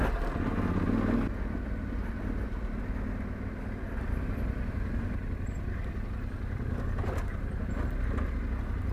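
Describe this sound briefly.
Yamaha Ténéré 700's parallel-twin engine running steadily at low revs while riding slowly over a rough cobbled track, with a few short knocks and rattles from the bike over the stones.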